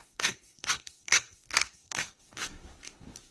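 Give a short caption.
Knife scoring raw pork chop fat on a metal tray with a few sharp clicks.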